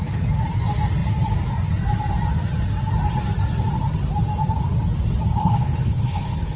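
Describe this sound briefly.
Forest ambience: a steady high-pitched insect drone, with a short mid-pitched call repeated over and over at an even pace and a low rumble underneath.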